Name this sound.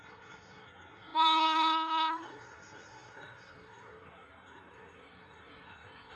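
train horn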